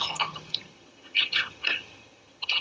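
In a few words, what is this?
Lego minifigure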